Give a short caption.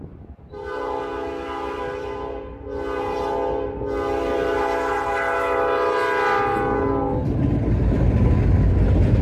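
Diesel locomotive air horn sounding a chord in four blasts, long, long, short, long: the grade-crossing warning signal.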